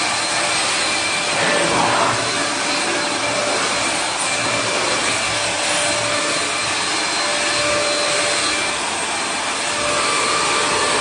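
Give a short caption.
Fakir Daky 1600 W corded stick vacuum cleaner running steadily while being pushed over a rug: a constant rush of suction with a steady high whine from the motor.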